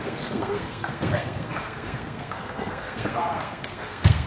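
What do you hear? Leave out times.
Table tennis rally in a large hall: the ball clicking off bats and table, and shoes squeaking on the wooden floor, over spectators' chatter.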